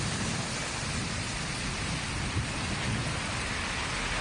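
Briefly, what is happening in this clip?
Torrential rain pouring down on a street: a steady, dense hiss with a low rumble underneath.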